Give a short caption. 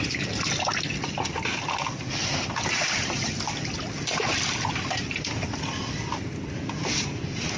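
Water trickling and sloshing around a netted fish pen, with scattered small splashes and light clicks.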